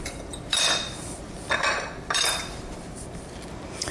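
Metal cutlery clinking against ceramic plates: three short clinks, each with a brief ring, about a second apart.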